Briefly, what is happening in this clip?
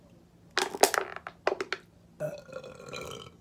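A woman chugging a drink from a can: sharp gulps in several short runs, with a burp among them.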